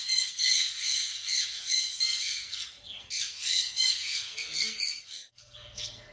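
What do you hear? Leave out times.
A flock of sun conures screeching.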